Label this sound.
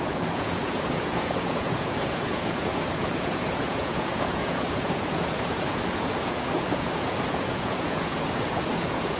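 stream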